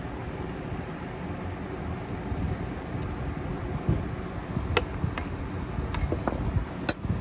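Light clicks and clinks of a plastic lawn mower carburetor and its fuel line being handled over a small metal parts tray: a few sharp clicks from about the middle on, the loudest near the end, over a steady low background hum.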